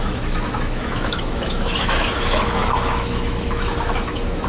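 Water trickling and dripping into a plastic measuring cup as it is filled over a stainless steel sink, in small, scattered splashes.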